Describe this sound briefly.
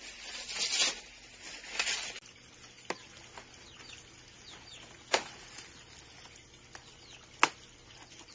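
Large banana leaves rustling and flapping as they are handled and pulled from the plant.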